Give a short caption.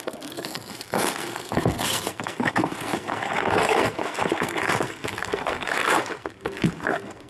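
A cardboard hobby box of trading cards being opened by hand, and its foil-wrapped card packs crinkling and rustling as they are pulled out and stacked.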